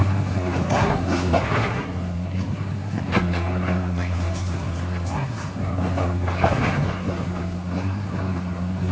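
Komatsu PC200 hydraulic excavator's six-cylinder diesel engine running under load with a steady low drone, while the machine swings its boom and lifts its tracks. Irregular metal clanks and clicks from the undercarriage and linkage sound through it, the sharpest about a second and a half, three and six and a half seconds in.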